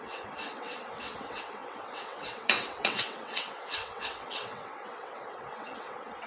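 A large knife chopping a whole fish on a wooden chopping block: light knocks about three a second, with a run of sharper, harder chops about three seconds in, the first the loudest.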